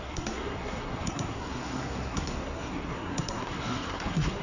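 Computer mouse clicking, about five times at roughly one-second intervals, several of them quick double clicks, over a steady low background hum.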